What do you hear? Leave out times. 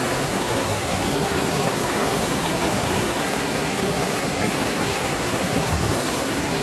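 Fast-flowing river rushing and churning over smooth rock slabs and boulders: a steady, loud wash of white water.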